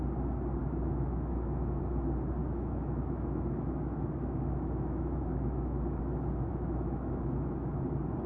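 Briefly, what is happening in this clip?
Steady airliner cabin noise inside a Boeing 737-900ER during descent: an even rush of airflow mixed with the hum of its CFM56-7B turbofans, heavy in the low range with a few steady low hum tones and no change throughout.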